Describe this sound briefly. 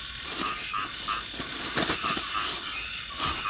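Frogs croaking in short repeated calls over a steady insect drone at night. Plastic and fabric rustle as a sleeping bag is unpacked, and a single sharp knock.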